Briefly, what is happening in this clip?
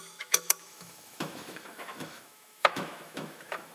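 Irregular small metal clicks and ticks of a wrench working the clamp bolts on a turbocharger's housing, loosening it so the housing can be clocked.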